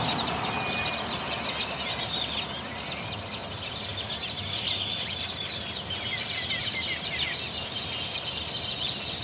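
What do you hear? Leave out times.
Dense, unbroken chorus of chattering, whistling calls from a large flock of tordos (blackbirds) gathering in a tree to roost for the night.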